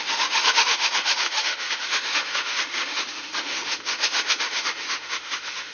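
Granular Growmore fertiliser shaken out of its cardboard box, the granules pouring and pattering onto compost in a continuous gritty rush with quick pulses several times a second from the shaking.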